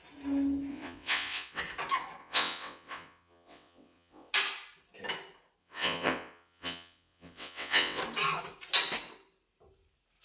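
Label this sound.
metal clanks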